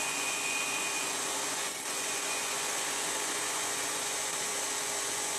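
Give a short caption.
Table saw running steadily while a plywood strip is pushed over the blade, cutting a shallow groove to hold a drawer bottom.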